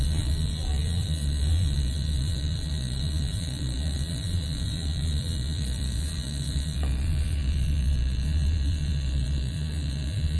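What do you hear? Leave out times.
Steady low machine hum from cosmetic laser equipment and its cold-air cooling hose running during an eyebrow treatment.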